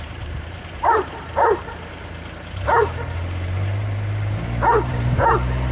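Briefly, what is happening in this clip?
A dog barking, about eight sharp barks at uneven intervals, some in quick pairs.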